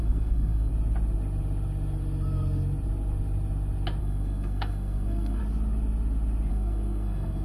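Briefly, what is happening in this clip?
Mini excavator engine running steadily as the machine lifts a heavy load in straps.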